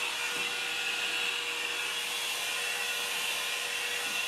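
Hot-air round brush (a hair dryer with a bristle brush attachment) running steadily while brushing through hair: a constant rush of blown air over a steady motor hum.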